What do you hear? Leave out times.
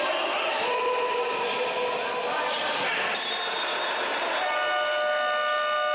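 Basketball game sounds in a reverberant sports hall.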